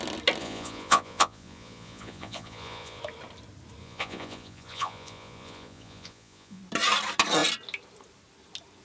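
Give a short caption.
A metal spoon scraping and clinking against metal pots and bowls as soft white curds are scooped out and knocked off into a bowl.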